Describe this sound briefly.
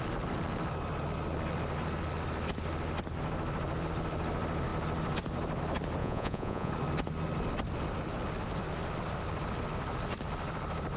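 Helicopter in flight, heard from its open-doored cabin: a loud, steady din of rotor and engine.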